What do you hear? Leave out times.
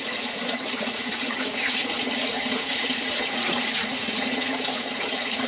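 Steady rush of running water, with a few light clicks of chopsticks and bowls.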